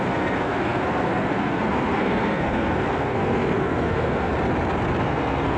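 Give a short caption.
Eurofighter Typhoon's twin EJ200 turbofan engines powering up for takeoff.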